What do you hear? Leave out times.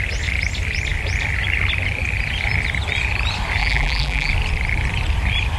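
Large chorus of frogs calling continuously as a dense, steady trill, with many short rising chirps above it. The recordist takes the frogs to be mostly black-spotted pond frogs (tonosama-gaeru), though other species may be among them. The tail of a train horn cuts off just as it begins.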